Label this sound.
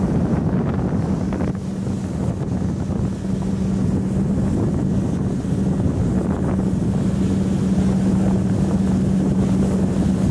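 boat motor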